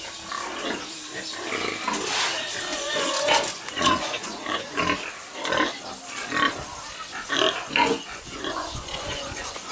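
Domestic pigs grunting in their pens, short calls following one another every second or so.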